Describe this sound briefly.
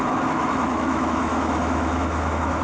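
DR1A diesel multiple unit running along the platform: a steady low diesel engine hum under rumbling wheel and rail noise.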